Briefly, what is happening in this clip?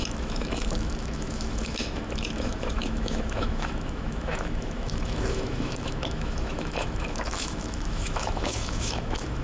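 A person eating carbonara noodles with chopsticks.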